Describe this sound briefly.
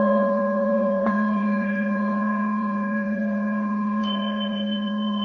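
Singing bowls ringing with long sustained tones.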